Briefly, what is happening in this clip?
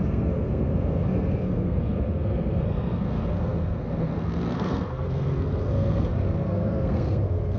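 Side-by-side off-road vehicle's engine heard from on board, its pitch rising and falling as the throttle is worked over the dunes. A few brief gusts of wind hit the microphone.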